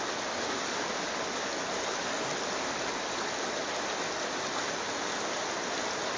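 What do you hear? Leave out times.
Shallow mountain brook rushing and splashing over a stony bed, a steady, unbroken water noise.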